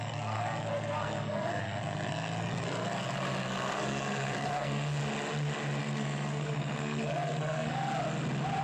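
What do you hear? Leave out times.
Engines of several demolition derby mini pickup trucks running and revving together, a loud steady drone whose pitch wavers up and down.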